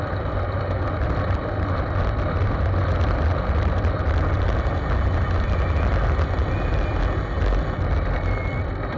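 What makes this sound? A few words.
wind noise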